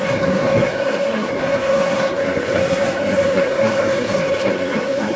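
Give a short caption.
SLM-built 1910 steam rotary snowplough Xrotd 9213 at work, its steam cylinders driving the bogies and the rotor wheel: rhythmic chuffing beats and steam hiss over a steady high-pitched tone.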